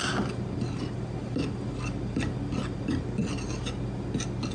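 A metal fork stirring flour in a glass baking dish: faint scraping, with scattered sharp clicks as the tines knock against the glass.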